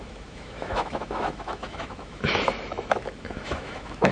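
Metal screwdriver clicking and scraping against the axle nut and plastic hub of a Valco Baby Snap stroller wheel as the nut is pried at: a run of small sharp clicks with one longer rasp about halfway through.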